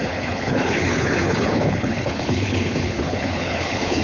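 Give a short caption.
Cars of an intermodal freight train rolling past: a steady rumble of steel wheels on rail, rising and falling gently, with faint thin high tones from the wheels.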